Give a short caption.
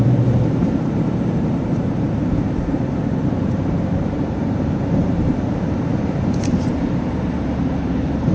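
Steady road and engine noise of a car driving at cruising speed, heard from inside the cabin, with a few faint clicks.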